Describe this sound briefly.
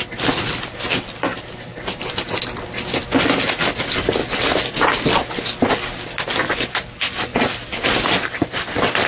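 Bubble-wrap packaging crinkling and packing tape being cut with scissors and torn off a parcel: irregular crackles, rustles and snips.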